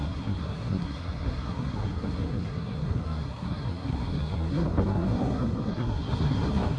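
Kubota M6040SU tractor's diesel engine running steadily under load while it pulls a disc harrow through the mud of a flooded rice paddy.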